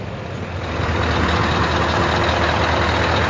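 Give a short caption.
Scania R 500 tractor unit's V8 diesel engine idling steadily.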